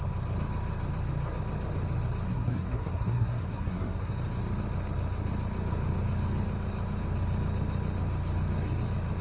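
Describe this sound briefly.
Boat engine idling with a steady low rumble, a faint high tone running steadily above it.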